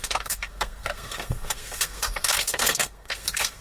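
Clear plastic wrapper on a pack of paper air fryer liners crinkling as it is picked open by hand, in quick irregular crackles.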